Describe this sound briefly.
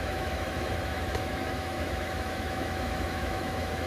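Cheap Chinese diesel air heater running at full heat, blowing about 200°F air: a steady low hum from its blower and burner with a constant thin tone above it.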